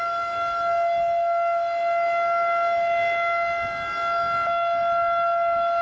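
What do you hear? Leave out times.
Civil defence siren sounding one steady, unwavering tone for the nationwide moment of silence marking the anniversary of Atatürk's death.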